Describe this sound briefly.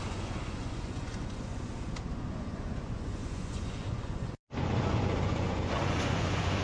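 Construction machinery running with a steady low drone while concrete is being placed on a roof.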